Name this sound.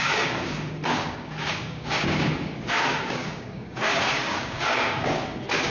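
putty knife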